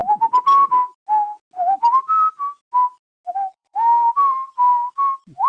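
A person whistling a faint, jaunty tune: a string of short notes, several sliding up in pitch.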